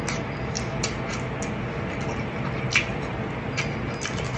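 A metal spoon clicking and scraping against a plastic takeout container as food is scooped out, in short scattered clicks over a steady low hum.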